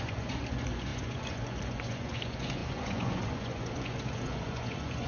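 Flour-coated fish fillet sizzling in hot oil in a frying pan, a steady crackle with scattered small pops, over a low steady hum.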